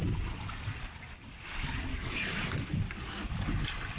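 Wind buffeting the microphone on a small boat at sea: a low, irregular rumble.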